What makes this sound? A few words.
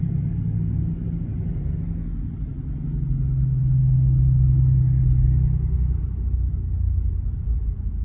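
vehicle engine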